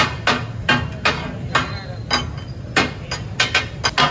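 Metal spatula blades striking a large flat iron tawa griddle as fish is chopped and fried katakat-style: sharp metallic clanks about two or three a second, in an uneven rhythm that quickens into a short flurry near the end.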